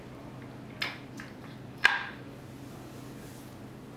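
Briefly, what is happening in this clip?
Bottom plastic cover of a Powrmatic MC200 controller's case being handled and lifted off: a few light plastic clicks and knocks.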